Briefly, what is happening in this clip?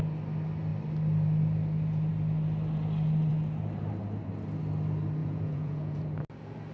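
Jet airliner passing high overhead.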